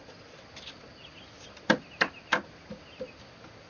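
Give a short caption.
Irregular sharp knocks and taps from hand work on wood or bamboo, some single and some in quick clusters, over a steady high insect drone with birds twittering now and then.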